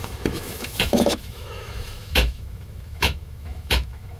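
A few sharp clicks and taps from handling at a boat's solar charge controller, the last three spaced about a second apart, with one louder, briefer sound about a second in.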